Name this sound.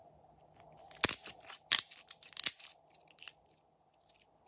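slime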